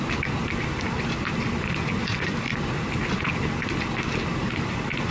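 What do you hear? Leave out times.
A tabby cat chewing and biting a whole grilled sardine, with many irregular, sharp little clicks and crunches of teeth on the fish throughout.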